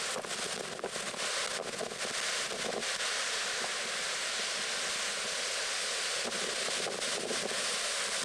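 Storm-surge sea washing over a harbour slipway: a steady rush of breaking surf, with wind buffeting the microphone now and then.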